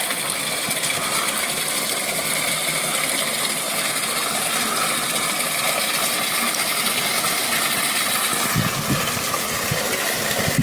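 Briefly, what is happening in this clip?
Water falling as a thin sheet from a spillway into a small pond, a steady splashing trickle.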